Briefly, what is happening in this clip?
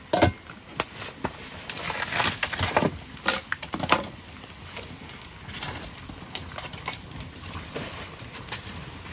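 Clatter and knocks of cookware being handled and set onto a pot over a wood fire, among scattered small clicks and crackles.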